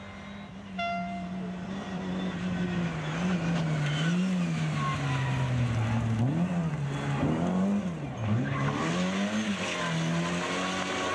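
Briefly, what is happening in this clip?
A rally car's engine is revving hard, its pitch swinging up and down repeatedly as the driver lifts off and accelerates through corners.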